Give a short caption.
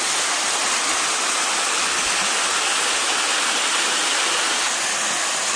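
Steady rush of mountain stream water cascading over boulders and a waterfall falling down a rock face.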